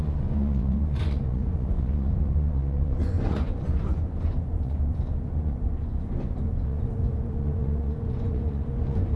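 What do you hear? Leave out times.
Interior noise of a moving bus: a steady low rumble from engine and road, with a faint whine that slowly shifts in pitch and scattered clicks and knocks from the cabin.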